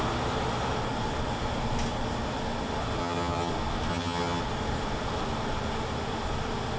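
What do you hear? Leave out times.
Mercedes-Benz Citaro C2 city bus heard from inside the passenger cabin: its engine runs with a steady drone that shifts a little in pitch now and then. A few brief knocks and rattles come through over it.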